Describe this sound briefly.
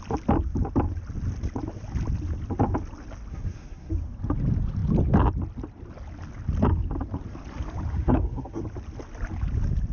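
Wind rumbling on the microphone of a sailing kayak.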